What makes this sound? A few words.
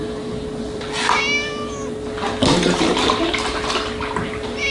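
cat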